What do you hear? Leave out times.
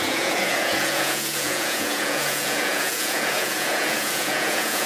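Steady rushing hiss of a commercial wok-range burner running at full flame, with food sizzling in the wok as it is stirred and tossed.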